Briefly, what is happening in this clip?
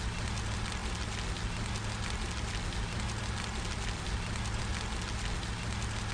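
Steady rain falling, an even hiss of many drops with a strong low rumble underneath, unchanging throughout.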